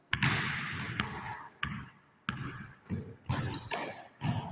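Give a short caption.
Basketball dribbled and bounced on a hardwood gym floor, in quick runs of sharp bounces broken by short pauses, with brief high squeaks of basketball shoes on the court.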